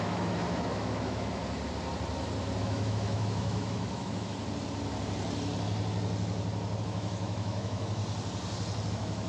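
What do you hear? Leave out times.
Diesel-hauled passenger train passing close by and pulling away.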